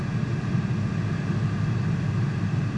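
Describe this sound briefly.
Cosori Dual Blaze TwinFry air fryer running mid-cook: its fan gives a steady low hum.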